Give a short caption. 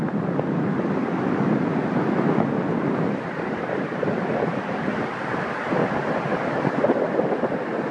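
Steady road traffic noise on a bridge with wind buffeting the microphone, swelling briefly a few times.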